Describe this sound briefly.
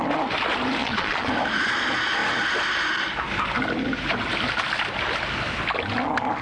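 Dingoes snarling and growling in short bursts as they lunge at a lace monitor, with splashing in shallow water.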